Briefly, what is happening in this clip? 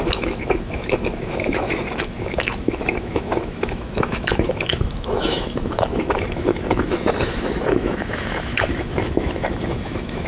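Close-miked chewing of a soup-dunked sandwich: faint, irregular wet mouth clicks and smacks.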